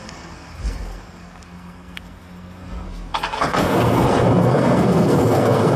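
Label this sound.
skateboard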